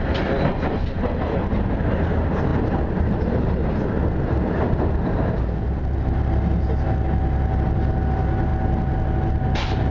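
Inside a moving Hachikō Line diesel railcar: a steady low rumble of the engine and wheels on the rails, which grows heavier with a steady hum joining about five and a half seconds in, and a brief sharp noise near the end.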